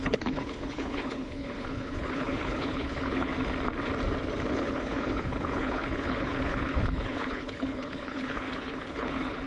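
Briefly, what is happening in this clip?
A 2021 Specialized Stumpjumper EVO Comp 29 mountain bike riding a dirt trail, heard from a chest-mounted camera: steady tyre rumble and a constant hum from the moving bike, with wind on the microphone.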